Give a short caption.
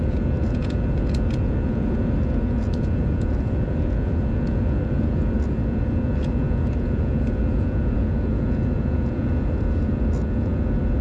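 Airbus A319 cabin noise in flight, heard inside the cabin by the wing: a steady rumble of jet engines and rushing air, with a constant hum in several tones over it.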